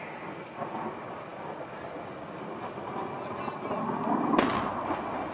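Steady rushing rumble in the dust-laden air at a howitzer firing position, swelling to one sharp crack about four seconds in.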